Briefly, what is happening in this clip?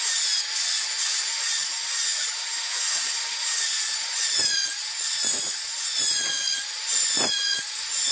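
Dong Cheng DMR05-12 plunge router cutting along the edge of a hardwood plank. Its high motor whine keeps dipping in pitch and recovering as the bit bites into the wood, over a gritty cutting noise.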